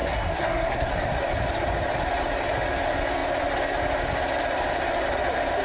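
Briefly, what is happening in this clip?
Homemade solar steam plant running: a twin-piston steam engine turning a 12 kW generator, a steady, unbroken mechanical running noise with a constant mid-range drone.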